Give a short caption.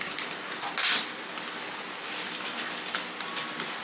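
Plastic clicks and knocks of the robot-kit parts being handled and screwed together.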